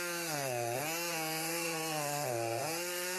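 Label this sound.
chainsaw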